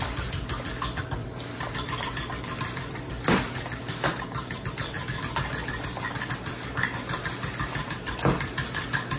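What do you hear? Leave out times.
Fork beating raw eggs in a glass bowl: a fast, steady clicking of metal against glass, with three louder clinks along the way.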